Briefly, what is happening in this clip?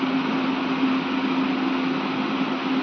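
Steady low machine hum under an even hiss, with no change in pitch or level.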